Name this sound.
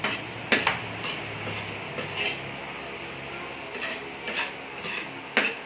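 wok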